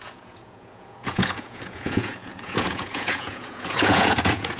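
Blister-packed Hot Wheels cars being pulled from a cardboard case and handled: irregular crinkling of the plastic blisters and card backs, with clicks and rustling that start a little over half a second in and are loudest just past the middle.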